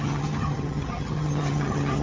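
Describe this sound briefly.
Heavy diesel earthmoving machinery, a bulldozer working with dump trucks, running continuously under load: a steady low engine note that dips and shifts in pitch a few times, over constant mechanical clatter and rattle.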